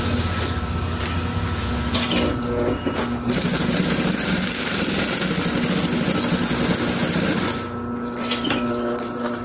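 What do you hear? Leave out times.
Industrial sewing machine running while stitching a thick webbing strap.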